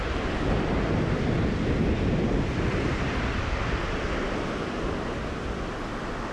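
Small surf waves breaking and washing up a sandy beach, mixed with wind buffeting the microphone as a loud low rumble that eases in the second half.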